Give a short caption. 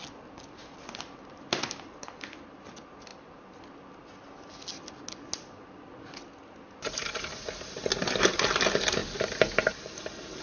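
Paper rustling and crinkling with scattered light knocks and clicks as soft dough rounds are cut with a metal ring cutter and handled on baking paper.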